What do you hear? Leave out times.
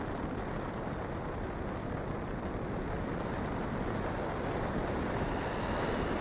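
Steady loud rush of wind and propeller noise picked up by a camera mounted on a flying RC plane.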